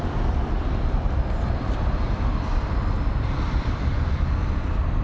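Tram rolling toward the microphone: a steady rumble of wheels on rail and traction motors, mixed with street traffic. A faint high whine joins about halfway through.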